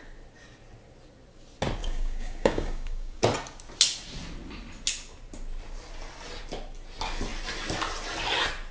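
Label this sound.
cardboard boxes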